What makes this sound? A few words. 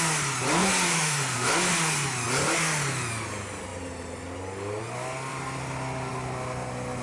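car engine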